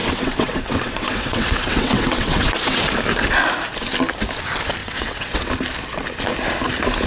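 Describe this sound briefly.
Mountain bike ridden over rocky, rooty singletrack: tyres rolling over dirt and leaves with irregular clatters and knocks as the bike bounces over rocks.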